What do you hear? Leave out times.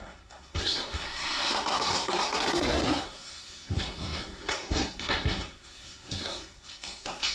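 Clicks, knocks and rattles of a Brompton folding bicycle's steel frame, hinges and wheels being folded and handled against a Burley Travoy cargo trailer.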